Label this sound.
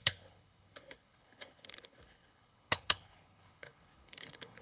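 torque wrench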